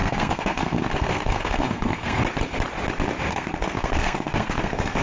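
Firecrackers going off in a rapid, continuous string of sharp bangs.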